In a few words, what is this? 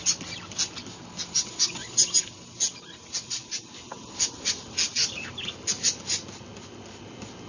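budgerigar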